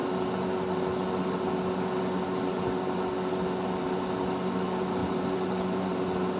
Soundscapes > Indoors
A recording of a fan heater under a desk in an office.
Air-conditioner, Appliance, compressor, Fan, Heater, Office